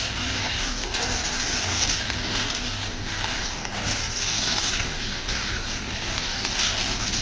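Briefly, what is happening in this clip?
Small plastic remote-control toy cars driving on rough concrete: a steady gritty hiss of the wheels rolling over the surface, with scattered faint ticks.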